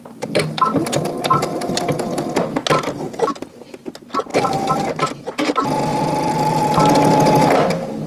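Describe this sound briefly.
Domestic electric sewing machine stitching a short seam in several stop-and-start runs, its motor humming steadily during each run, with clicks between runs.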